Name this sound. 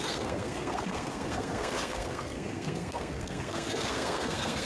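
water lapping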